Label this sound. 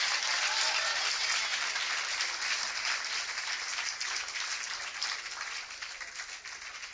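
crowd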